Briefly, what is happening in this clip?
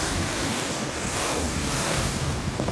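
High-pressure washer wand spraying water onto a car's body, a loud steady hiss that swells and fades as the spray moves.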